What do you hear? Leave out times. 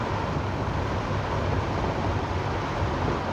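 Steady noise inside a moving car's cabin in heavy rain: rain on the roof and windscreen, tyres on the wet road, and the engine's low hum underneath, unchanging throughout.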